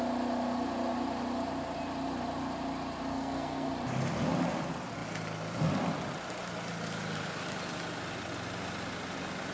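Car engine running steadily, then dropping to a lower note about four seconds in, with two short revs soon after.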